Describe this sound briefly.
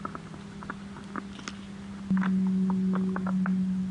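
Rustles and scattered clicks of a soft plastic water-filter pouch and bottle being handled.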